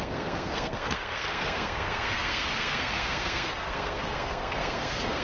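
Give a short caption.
Freefall airflow buffeting the camera's microphone during a tandem skydive.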